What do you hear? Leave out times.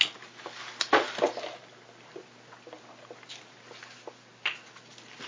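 Small handling and mouth noises.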